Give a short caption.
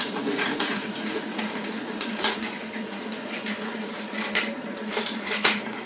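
Ash wood chair parts being handled and fitted together on a plywood workbench: irregular light wooden clicks and knocks as the slatted back and frame pieces are shifted.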